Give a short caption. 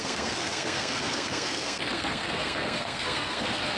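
Large hail and heavy rain falling hard on pavement and parked vehicles, a dense, unbroken hiss.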